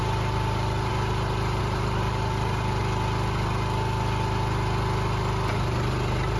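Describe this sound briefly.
Small petrol engine of a hydraulic log splitter running steadily at constant speed.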